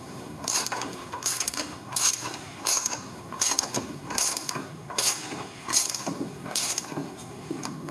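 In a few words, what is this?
ratchet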